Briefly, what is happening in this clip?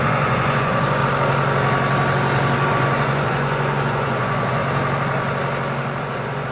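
John Deere farm tractor engine running steadily under way, heard from the operator's seat.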